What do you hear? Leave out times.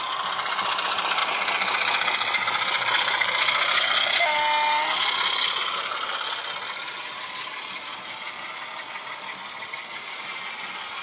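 Model Class 25 diesel locomotive's DCC sound decoder playing a Sulzer diesel engine sound through two small EM1 speaker drivers while the model runs, mixed with the rattle of its wheels on the track. The sound grows louder as the train comes near and fades as it moves away.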